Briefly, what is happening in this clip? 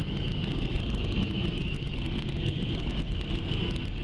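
Jet airliner's engines and rushing air heard from inside the cabin on landing: a loud, steady rumble with a high engine whine.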